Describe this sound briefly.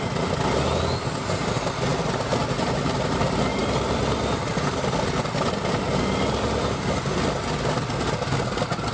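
Curtiss-Wright radial aircraft engine cold starting.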